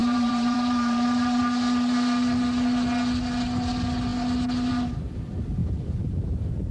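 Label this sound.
steam whistle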